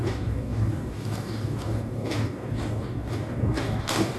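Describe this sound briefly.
Crisp crunch of a bite into a raw cucumber slice.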